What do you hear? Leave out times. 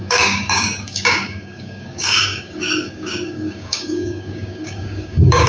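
A spoon scraping and clinking against a plate, mixed with chewing and the mouth sounds of eating fried chicken and rice, in a run of short, sharp noises.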